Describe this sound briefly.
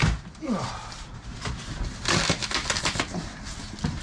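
Cardboard shipping box and its packing being handled: irregular knocks, scrapes and crinkles.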